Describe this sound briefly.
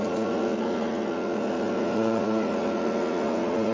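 Echo PB-770H backpack leaf blower's two-stroke engine running steadily at high throttle, with the rush of air from the blower tube as it pushes a pile of wet leaves.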